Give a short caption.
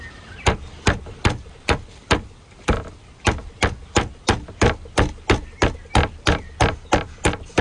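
Wooden meat mallet pounding beef through plastic cling film on a wooden cutting board.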